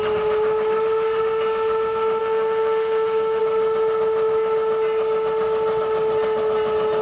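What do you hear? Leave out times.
Eureka & Palisade No. 4, an 1875 Baldwin 4-4-0 narrow-gauge steam locomotive, blowing its whistle on one steady tone: a short blast, a pause.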